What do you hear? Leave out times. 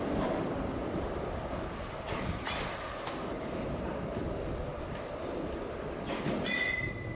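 Metal baseball bat pinging as it hits pitched balls.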